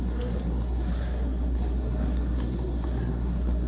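A steady low hum with a stack of evenly spaced overtones, holding one pitch and level throughout, with a few faint brief clicks over it.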